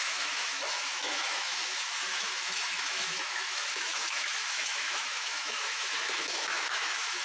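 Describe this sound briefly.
Sow barn ambience.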